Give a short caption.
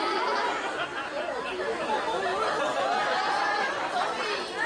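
Many people talking at once: a steady babble of overlapping voices with no single speaker standing out.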